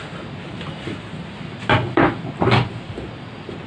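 Three short handling knocks, about one and a half to two and a half seconds in. They come from a screwdriver being put aside and the hand blender's motor-and-shaft assembly being handled on a tabletop.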